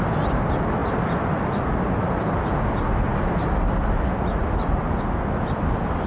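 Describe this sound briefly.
Steady wind rushing through pine trees.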